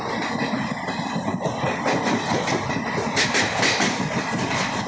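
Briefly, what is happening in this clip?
Alappuzha–Dhanbad Express passenger train running along the track, heard from on board: a steady loud rumble of the moving coach.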